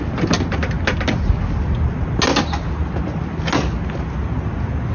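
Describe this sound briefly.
Plastic push-pin retainer clips being popped out of a Jeep Grand Cherokee WK2's front end, one after another. There are small clicks.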